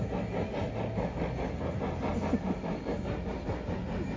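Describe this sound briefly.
Strasburg Rail Road steam train passing: the locomotive's steam exhaust and hiss, with the passenger cars rolling along the rails.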